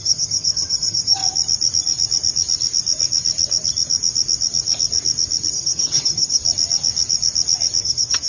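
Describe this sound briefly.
Insects chirping.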